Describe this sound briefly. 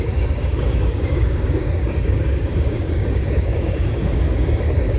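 Freight train passing, a steady low rumble.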